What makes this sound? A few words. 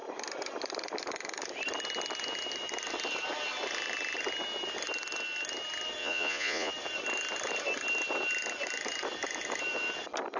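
electric planer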